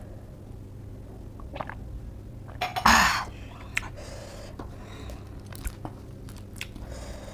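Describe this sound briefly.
Close-up crunching and chewing of crumbled spicy Wai Wai instant noodles, many small crisp crunches.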